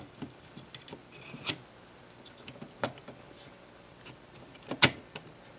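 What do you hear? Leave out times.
Plastic parts of a scale-model Ferrari F40 being pressed and clicked together by hand as the interior tub is fitted onto the chassis. There is a scattering of sharp clicks and taps.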